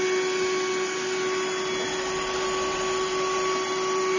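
Maruti Suzuki-branded 12-volt handheld car vacuum cleaner (a combined vacuum and tyre-inflator unit in vacuum mode) running steadily: a constant motor hum with a whine over a rush of air, as its narrow nozzle sucks dirt off a car floor mat.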